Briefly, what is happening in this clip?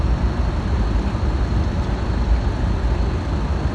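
Steady street-traffic rumble at a tram stop, with a Berlin Flexity tram standing at the platform.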